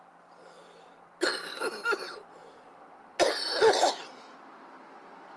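A woman coughing in two short bouts, each a quick run of several coughs. The first comes about a second in and the second about two seconds later.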